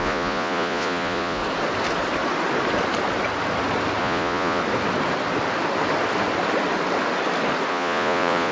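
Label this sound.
stream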